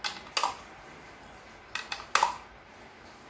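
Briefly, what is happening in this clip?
Small plastic pegs clicking as they are pushed one by one into the slots of a plastic memory-game board.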